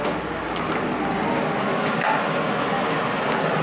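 Steady background hiss of a small indoor room, with one sharp click or knock a little past two seconds in.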